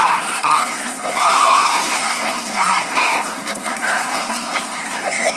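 A flock of domestic geese honking, with about six short calls in quick succession from several birds.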